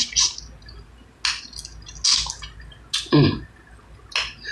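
Close-up wet chewing and lip smacking of someone eating sauce-covered crab meat: a string of short, irregular squelching smacks.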